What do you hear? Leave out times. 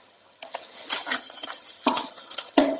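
Alhambra board game's cardboard building tiles being handled over and into a cloth drawstring bag: a run of light clicks and taps.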